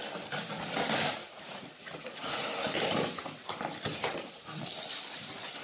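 Cardboard shipping box being torn and pulled open: rough ripping and scraping of cardboard, loudest about half a second in and again around two and a half seconds in.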